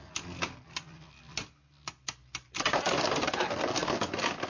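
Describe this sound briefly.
Two Beyblade Burst spinning tops launched into a plastic stadium, whirring and knocking against each other and the stadium walls in sharp clacks.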